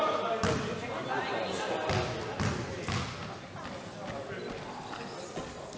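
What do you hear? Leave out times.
A basketball bouncing several times on a wooden hall floor, among indistinct shouting voices in a large, reverberant sports hall.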